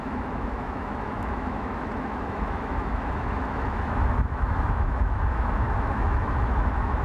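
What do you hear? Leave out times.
Mercedes EQB electric SUV driving on asphalt.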